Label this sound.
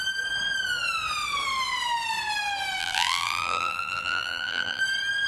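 siren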